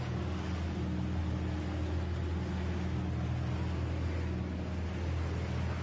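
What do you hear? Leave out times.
Fishing boat's engine running steadily under way.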